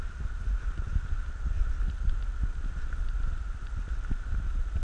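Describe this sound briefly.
Low, steady rumble of wind and handling noise on the microphone of a camera carried at a walk, with small irregular jolts. A faint steady high hum runs under it.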